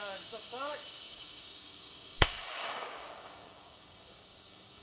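A single .22 LR shot from a Heritage Rough Rider single-action revolver with a 2-inch barrel: one sharp crack about two and a half seconds in, dying away quickly. The round is a CCI Subsonic Segmented. A steady high insect drone runs underneath.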